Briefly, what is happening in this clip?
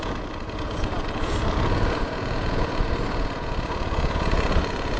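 Motorcycle engine running steadily as the bike is ridden along a town road, with road and wind noise.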